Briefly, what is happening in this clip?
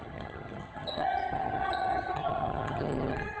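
A basketball bouncing on a hardwood gym floor as it is dribbled up the court, with players and spectators calling out in a large gym.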